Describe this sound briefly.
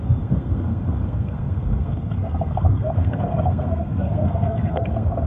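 A steady low rumble, with a wavering mid-pitched hum that swells up and dies away several times.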